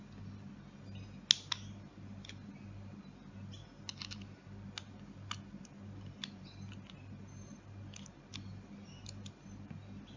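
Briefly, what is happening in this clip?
Small sharp metal clicks and scrapes, scattered and irregular, as a small screwdriver works at the back of a die-cast lock cylinder. A faint steady low hum runs underneath.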